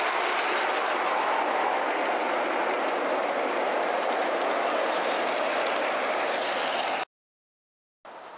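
G scale model freight cars rolling past on garden railway track: a steady rolling noise of wheels on rail, easing slightly as the train goes by. It cuts off suddenly about six and a half seconds in, and after a second of silence a faint outdoor hiss follows.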